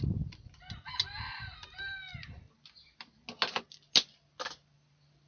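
A rooster crows for about two seconds, starting about half a second in, just after a heavy thump. Then comes a run of sharp clicks and snaps from a spring-loaded desoldering pump working solder off a CRT TV power-supply board; the loudest is about four seconds in.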